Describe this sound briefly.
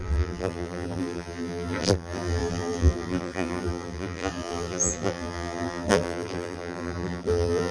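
Razor electric mini dirt bike riding over a dirt road: the electric motor's whine under a rough rumble from the tyres and frame, with a few sharp knocks from bumps.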